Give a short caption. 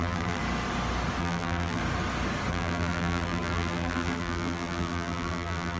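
Steady mechanical din of a busy race-car garage area, with voices in the background.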